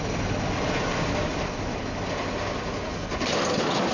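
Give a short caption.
A hydraulic crane's engine runs steadily while its boom loads a Hilti HST M8x75/10 expansion anchor set in rock.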